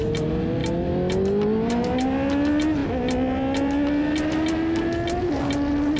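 Honda CB650R's inline-four engine pulling hard under acceleration. Its pitch rises through a gear, drops at an upshift about three seconds in, rises again and drops at a second upshift about five and a half seconds in, then holds nearly steady. Sharp ticks are scattered over it throughout.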